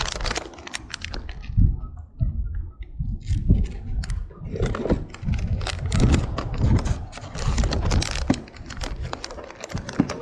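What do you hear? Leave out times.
Hands handling fishing tackle and a plastic soft-bait package close to the microphone: irregular clicks, taps and crinkling.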